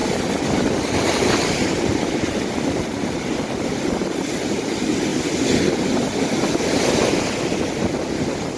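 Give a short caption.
Sea surf breaking on a sandy shore: a continuous foamy wash of waves.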